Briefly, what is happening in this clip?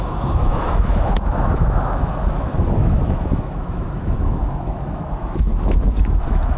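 Wind rushing over a bicycle-mounted action camera's microphone while riding along a highway shoulder, a loud, gusting rumble with motor traffic passing in the lanes alongside.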